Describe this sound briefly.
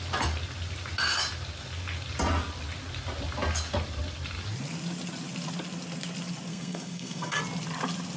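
Tuna kebabs shallow-frying in oil in a non-stick frying pan: a steady sizzle, with sharp clicks and taps of a metal fork and tongs against the pan as the kebabs are turned and lifted out.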